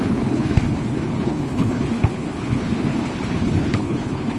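Small waves breaking and washing on a sandy beach: a steady low rush of surf, with a few faint clicks.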